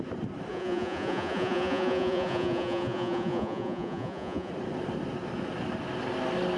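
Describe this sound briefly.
TransPennine Express Class 185 diesel multiple unit running slowly into the platform and past close by.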